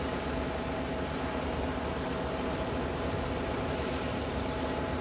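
Steady engine hum from the mobile crane's diesel, running at an even speed while it holds the lock gate on its chains.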